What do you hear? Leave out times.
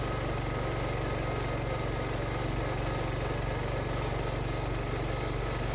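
A 1971 John Deere 140 H3 garden tractor's engine running steadily at an even throttle as the tractor drives, towing a Brinly sleeve-hitch plow.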